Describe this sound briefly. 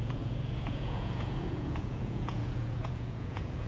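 Street traffic close by.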